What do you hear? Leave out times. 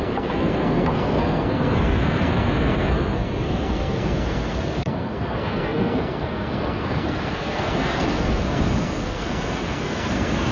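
Whitewater rapids rushing around a kayak running a rocky creek: a loud, steady roar of churning water, with low rumble from wind and spray on the microphone.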